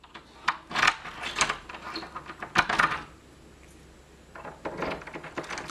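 A door's deadbolt and knob lock being worked: metallic clicks and rattles in two runs, the second starting about four and a half seconds in.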